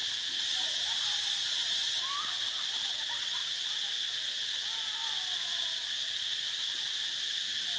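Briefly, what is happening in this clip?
Steady, high-pitched drone of an insect chorus.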